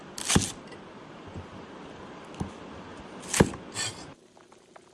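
Cleaver chopping through peeled winter bamboo shoots on a wooden cutting board: a handful of crisp single chops, the loudest about half a second in and at about three and a half seconds.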